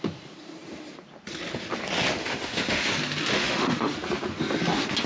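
A person clambering through a boat: a few light clicks, then, from just under one and a half seconds in, a sudden dense rustling with scattered knocks and footsteps as they push past a torn plastic tarp and step along the deck into the cabin.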